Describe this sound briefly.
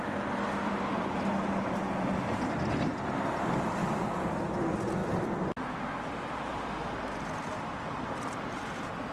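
Steady road traffic noise, an even rushing hum of passing vehicles.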